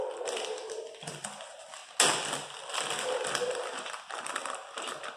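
Thin plastic bag crinkling and rustling as it is handled, in a run of irregular crackles, with one sharp, louder crackle about two seconds in.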